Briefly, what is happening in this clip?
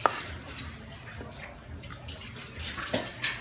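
Kitchen knife chopping herb leaves on a round wooden chopping board: a few sharp, spaced-out knocks of the blade on the wood, with softer scraping as the cut leaves are gathered off the board.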